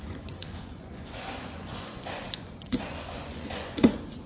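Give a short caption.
Hands handling and pressing cardstock cards on a tabletop: soft rustling with a few light taps and knocks.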